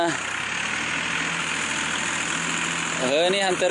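Tractor engine running steadily in the distance, a faint low hum under light outdoor hiss.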